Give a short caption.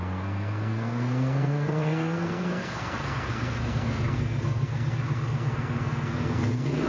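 Modified cars driving off one after another, engines revving and accelerating.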